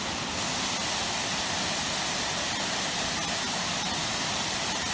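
Waterfall pouring into a plunge pool: a loud, steady rush of falling water.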